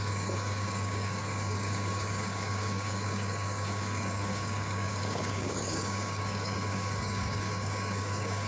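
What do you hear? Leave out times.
Koi pond pump running with a steady low electric hum, with a few faint knocks from handling.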